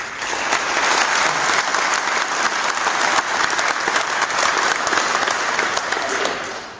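Audience applauding: dense clapping that starts at once and dies away shortly before the end.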